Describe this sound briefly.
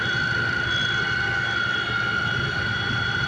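Aircraft engine heard inside the cockpit in flight: a loud, steady drone with a constant high whine over it.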